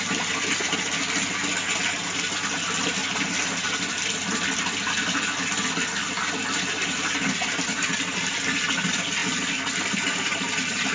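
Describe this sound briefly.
Steady rush of running water, an even hiss without breaks or splashes.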